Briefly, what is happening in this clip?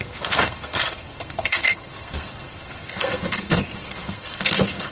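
Forks and a knife clinking and scraping against a frying pan and a metal bowl as two people eat, in irregular taps and scrapes.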